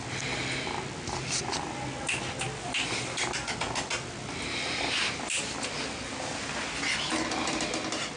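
A handful of short, sharp clicks and taps at irregular moments over quiet room noise, the clearest about three and five and a half seconds in.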